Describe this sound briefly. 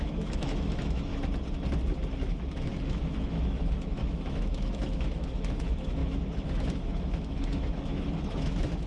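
Chevrolet K5 Blazer's engine running steadily as it drives slowly down a rough gravel trail, with frequent small rattles and knocks from the body and tyres over the stones, heard from inside the cab.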